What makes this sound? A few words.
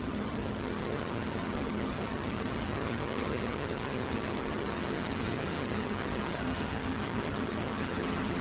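reefer unit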